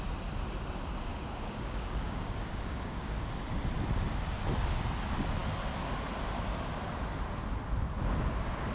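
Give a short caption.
Steady vehicle noise, a continuous low rumble with a hiss over it and no clear events.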